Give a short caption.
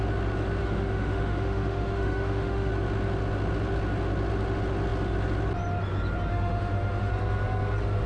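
Tractor engine running steadily under load while driving a mower, with a steady machine whine over the engine drone, heard from inside the cab. The pitch shifts slightly at a few points.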